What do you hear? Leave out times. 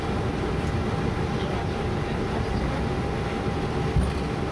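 Airbus A321 cockpit noise while taxiing at night: a steady rumble and hum with a constant whine, broken by a few dull thumps from the wheels rolling over the taxiway.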